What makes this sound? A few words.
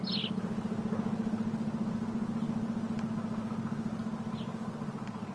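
bird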